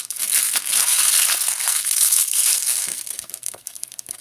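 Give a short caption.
Packaging crinkling and rustling as a boxed figure is unwrapped, with some tearing.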